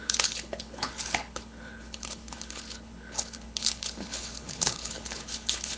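Thin plastic packaging crinkling in short, scattered crackles as it is handled and cut open with scissors.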